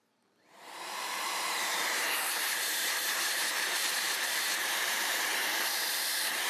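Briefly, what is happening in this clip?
A switch clicks.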